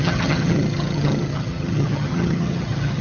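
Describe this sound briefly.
Busy road traffic, mostly motorcycles with other vehicles, engines running and revving close by as traffic moves across after a train has passed.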